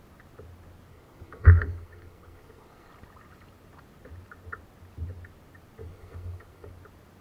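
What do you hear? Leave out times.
Knocks and bumps on a fishing kayak as gear and the catch are handled aboard.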